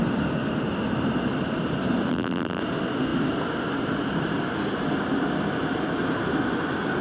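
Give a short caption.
Daegu Metro Line 2 subway train running at speed through a tunnel.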